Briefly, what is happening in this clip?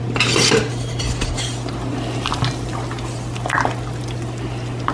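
Metal spoon clinking against a stainless steel pot as soup is stirred, a few scattered clinks over a steady low hum.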